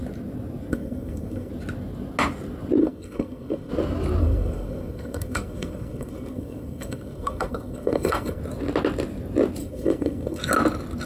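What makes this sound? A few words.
chewing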